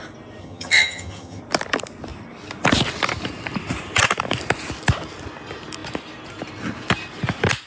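Irregular sharp knocks and clicks from close handling of the recording phone, about nine of them at uneven intervals.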